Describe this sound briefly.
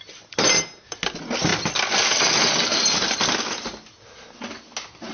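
Loose metal screws clinking and rattling as hands rummage through a box of assorted screws.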